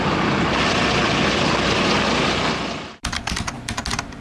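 Steady, even background noise for about three seconds that fades and cuts off, followed by a run of sharp, irregular clicks.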